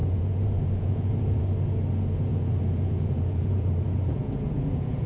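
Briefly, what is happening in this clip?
John Deere excavator's diesel engine and hydraulics running under load while digging.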